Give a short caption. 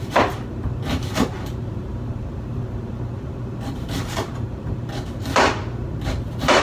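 Knife cutting fresh seasoning on a cutting board: a few short, irregular knocks of the blade on the board.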